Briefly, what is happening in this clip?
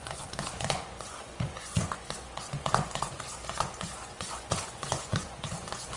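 A hand squeezing and mixing a wet cauliflower crust mixture in a stainless steel bowl.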